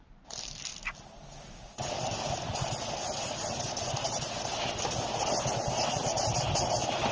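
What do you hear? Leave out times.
Aerosol spray paint can spraying.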